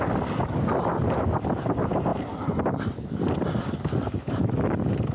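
Mountain bike riding fast over a hard-packed dirt trail: steady tyre and wind noise on the microphone, with frequent short rattles and clacks from the bike over the bumps and jumps.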